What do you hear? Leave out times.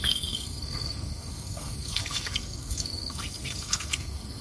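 A steady insect chorus of evenly repeated high chirps, with a few sharp clicks and rustles scattered through it.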